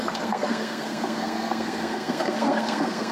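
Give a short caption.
Kobelco SK220 excavator's diesel engine running steadily while it hydraulically drives a Simex VSE30 screening bucket, a steady drone with a held tone.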